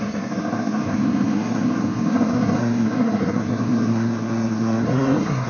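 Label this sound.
drag car engine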